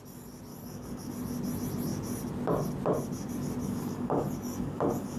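Marker pen writing on a whiteboard, with four sharp strokes in the second half over a faint steady hum.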